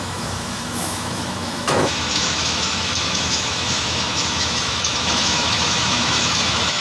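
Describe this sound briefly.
Steady machine noise of a factory workshop.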